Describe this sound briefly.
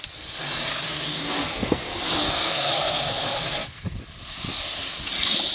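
African elephant's hide rubbing and scraping against a trail camera, in about three long hissing swells with a few knocks against the housing.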